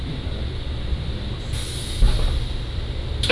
THSR Miaoli Station, Houlong Township - Walk at the station
Walk at the station, From the station to the hall
16 February 2017, 07:58